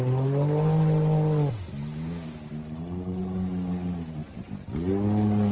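Side-by-side UTV engine revving hard in three long bursts, the pitch climbing at each and dropping away between them, as the machine sits bogged down in deep mud with its tyres spinning and throwing mud.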